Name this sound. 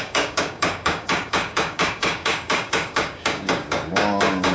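hammer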